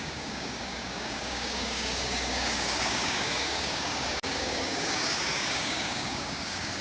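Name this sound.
rain traffic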